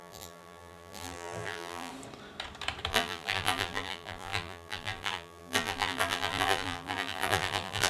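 Typing on a computer keyboard: a fast run of keystrokes begins about two seconds in and goes on for several seconds, with a brief pause halfway through.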